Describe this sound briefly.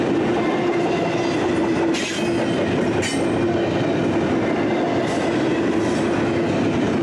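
Double-stack intermodal freight cars rolling past at steady speed: a continuous loud rumble of steel wheels on rail with a steady hum running through it, and a few sharp clanks along the way.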